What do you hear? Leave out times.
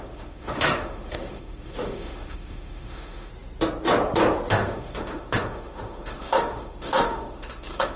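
Socket ratchet clicking in short runs and metal tools clinking while screws are backed out of a dryer's sheet-metal top corner.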